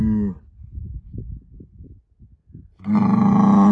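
Angus bull bellowing: a deep call that ends about half a second in, then a second, louder bellow that starts near the end.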